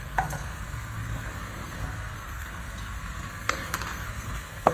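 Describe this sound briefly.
Meat and sauce sizzling and bubbling in a metal wok, a steady frying hiss.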